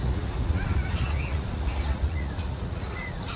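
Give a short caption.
Greylag geese honking in flight as a flock passes over.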